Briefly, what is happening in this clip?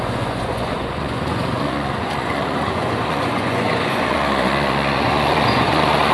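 Motorcycle engine running at low speed.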